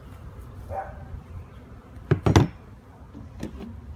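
Wooden beehive boxes and frames knocking as they are handled: a short sharp pair of knocks about halfway through, the loudest sound, then two lighter knocks a second later.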